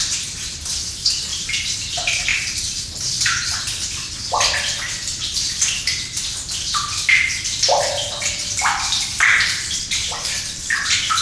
Palysiu pond, Lithuania, in the well
some well at the pond. small omni mics inside
Utenos apskritis, Lietuva, 26 April 2020